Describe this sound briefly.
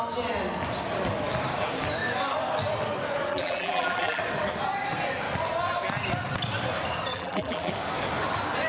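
Players' voices calling and shouting in a gymnasium, with a ball bouncing repeatedly on the hardwood floor during a game of handball.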